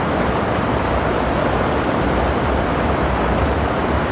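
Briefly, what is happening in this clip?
Mountain stream water rushing over rocks: a steady, even rush with no changes.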